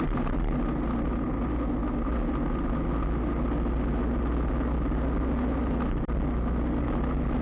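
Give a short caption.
Loud, steady traffic noise from a moving motorbike: engines of the bike and the scooters around it running, with heavy low wind rumble on the microphone and a steady hum over it.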